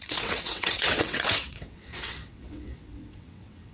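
Foil wrapper of a Topps Pro Debut baseball card pack crinkling and crackling as it is handled and the cards are pulled out, for about the first second and a half, then fading to faint rustles.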